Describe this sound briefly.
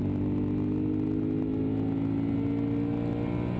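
BMW E92 M3's 4.0-litre V8 heard from inside the cabin at racing pace.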